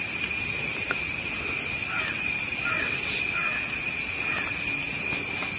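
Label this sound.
insects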